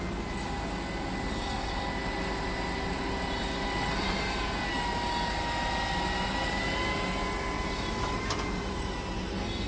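Truck-mounted concrete boom pump and transit mixer running steadily during a slab pour: a diesel engine drone with a high steady whine that dips slightly in pitch midway.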